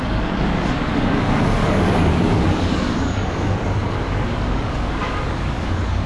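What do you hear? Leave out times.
Street traffic noise with a double-decker bus passing close by.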